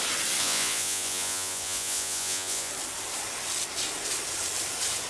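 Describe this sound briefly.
Fire hose nozzle spraying a jet of water onto burnt forest ground.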